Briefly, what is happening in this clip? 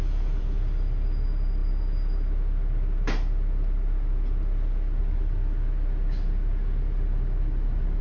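Ride inside a double-decker bus.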